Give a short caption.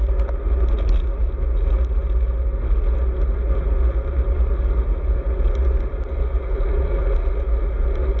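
Wind buffeting the microphone of a handlebar-mounted GoPro Hero 4 on a moving road bike: a loud, steady low rumble, with the bike's tyre and road noise beneath and scattered faint clicks.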